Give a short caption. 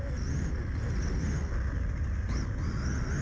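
Onboard sound of a brushless-motored Losi Mini-T 2.0 RC truck lapping a carpet track: the motor's high whine rises and falls with throttle over a steady rush of noise, and it drops away briefly a few times as the throttle is let off.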